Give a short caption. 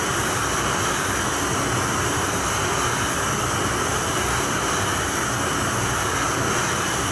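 Compressed-air paint spray gun hissing steadily while spraying, over the steady rush of the paint booth's ventilation.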